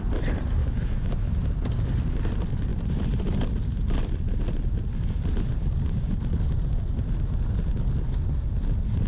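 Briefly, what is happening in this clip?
Wind buffeting the microphone of a moving camera: a steady, heavy low rumble with a few scattered clicks.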